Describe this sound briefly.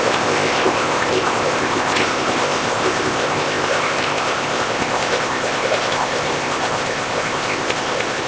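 A partly iced-over creek rushing steadily over rocks and around shelves of ice.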